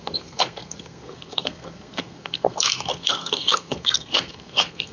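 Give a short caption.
Close-miked crunching and chewing of raw whole shrimp, many sharp wet crackles and clicks.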